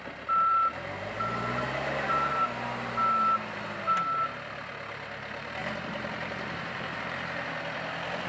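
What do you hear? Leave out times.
Case 580N backhoe's 4.5-litre four-cylinder turbo diesel running as the machine drives and manoeuvres.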